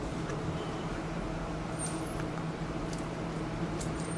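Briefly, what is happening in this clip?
Steady low machine hum with a constant drone, and occasional light clicks of serving tongs picking salad from the counter trays.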